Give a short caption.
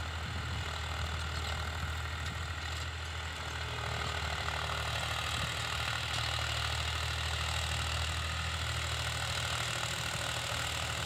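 Powertrac Euro 50 tractor's three-cylinder diesel engine running steadily under load as it pulls a tine cultivator through the soil.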